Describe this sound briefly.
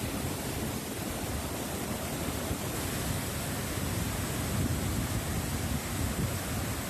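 Waterfall pouring down a steep rock face: a steady, loud rush of falling water.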